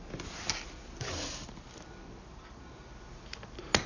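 Two brief scratchy rubbing noises, then a sharp click near the end: small handling sounds.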